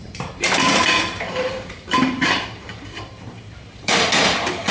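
A metal pressure cooker is opened: its lid and whistle weight are handled and set down on the stove with several metal clanks and knocks. The loudest are two sharp clanks near the end.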